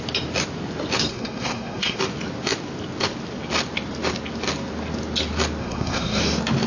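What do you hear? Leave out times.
Close-up eating sounds: many short, crisp crunches of chewing raw vegetables from a pounded carrot salad.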